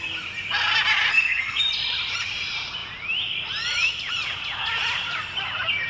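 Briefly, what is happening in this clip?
Many birds chirping and whistling at once.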